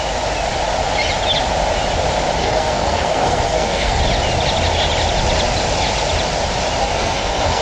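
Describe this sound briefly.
Outdoor ambience at a bush waterhole: scattered short, high bird calls come and go at irregular moments over a steady background hiss.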